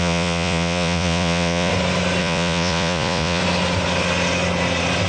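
Off-road jeep's engine running at a steady low note under load as the vehicle crawls up a steep dirt mound.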